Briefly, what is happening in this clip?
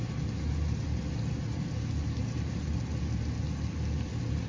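Steel ladle stirring onion-tomato masala frying in oil in a steel pot.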